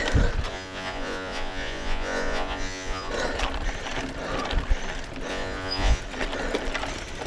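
Bicycle drivetrain ticking, a rapid run of small clicks, while climbing a slope of about 19 percent.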